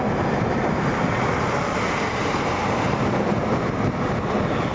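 Steady rushing road and wind noise of a moving bus, heard from a passenger seat, with wind on the microphone.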